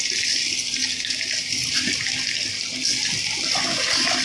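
Hot oil in a pot sizzling steadily as washed, drained rice is tipped in from a perforated steel colander, with small ticks of grains landing. A brief louder noise near the end.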